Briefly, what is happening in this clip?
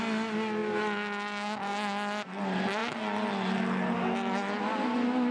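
Racing hatchback engines revving hard on the circuit, the note climbing and dropping again and again as the cars accelerate, shift and lift off for corners.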